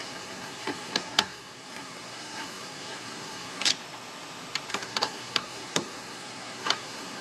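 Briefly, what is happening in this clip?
Light clicks and taps of tools being handled, a dozen or so, irregularly spaced over a steady background hum.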